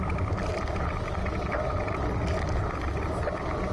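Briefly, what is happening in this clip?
Wind buffeting a handlebar-mounted camera's microphone on a road bike moving at about 20 km/h: a steady, loud low rumble, with hiss from the tyres on the wet road.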